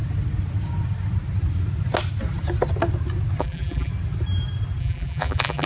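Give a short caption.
Scattered sharp clicks and crinkles of a thin plastic water bottle handled by a young long-tailed macaque.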